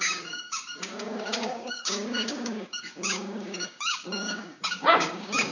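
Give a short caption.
Two puppies, a Yorkshire terrier and a black-and-tan pup, growling in short repeated bouts as they tug on a plush toy, with high squeaky yips in between.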